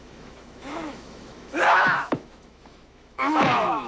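Men grunting and gasping in a hand-to-hand fight, a short grunt about every second, with a loud strained cry and a sharp thwack of a blow about halfway through and another loud cry near the end.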